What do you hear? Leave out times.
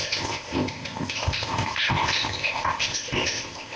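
Goats' hooves clattering and knocking irregularly on a raised slatted pen floor as a crowded herd shifts about.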